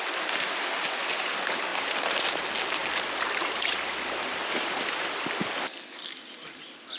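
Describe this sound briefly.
Shallow river running over stones and gravel.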